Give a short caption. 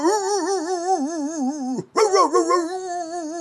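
A man howling like a dog in an exaggerated, wobbling vibrato, mimicking a singer's voice: a short yip.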